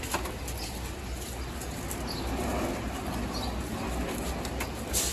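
City street background noise: a steady low traffic rumble, with birds chirping briefly now and then and a few light clicks.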